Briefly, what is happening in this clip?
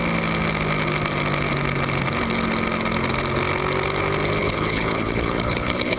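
Ducati 1199 Panigale's Superquadro V-twin engine at racing speed, its note climbing with the revs through the gears and falling away several times.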